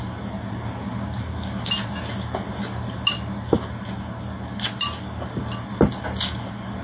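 Plastic chopsticks clicking and tapping against a ceramic bowl and plastic food container while eating noodles: about six sharp, short clicks scattered through, a few with a brief ring. A steady low hum runs underneath.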